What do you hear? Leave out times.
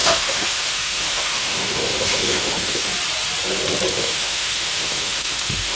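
Beef, vegetables, fried tofu and shredded kombu sizzling steadily in a frying pan over a gas burner.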